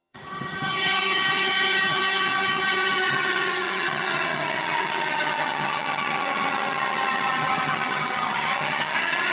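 Air-raid siren sounding the alert to take shelter: a wailing tone that slowly falls in pitch, then rises again about eight and a half seconds in and holds. It starts after a brief silence and cuts off suddenly at the end.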